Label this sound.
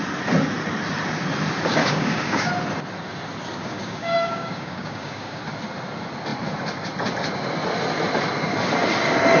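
freight train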